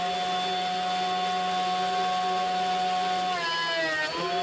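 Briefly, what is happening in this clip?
Benchtop thickness planer running with a steady, high-pitched motor whine.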